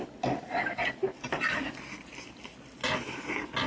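A few light knocks and clicks of things being handled, with soft clatter between; the sharpest knocks come about half a second in and again around three seconds.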